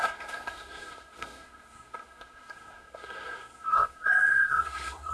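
A person whistling a short phrase of three notes about three and a half seconds in: a brief note, a higher, longer note that slides up and back down, then a lower held note. Faint clicks and shuffling come before it.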